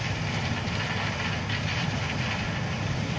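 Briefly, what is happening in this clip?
New Holland TR88 twin-rotor combine running under load while harvesting corn: a steady low engine and threshing drone with some rattle, growing gradually louder as the machine draws near.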